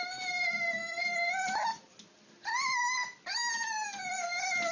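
Puppy whining: three long, high-pitched whines in a row, the middle one shorter and higher.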